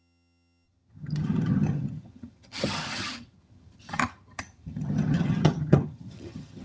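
Plywood drawer sliding open, drill bits clinking as one is picked out of a tray, then the drawer sliding shut and closing with a sharp knock about six seconds in. The first second is near silence.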